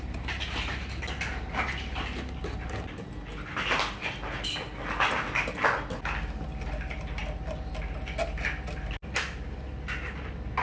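Wire whisk beating thick batter in a glass bowl: a run of irregular swishing and scraping strokes, with the wires clicking against the glass.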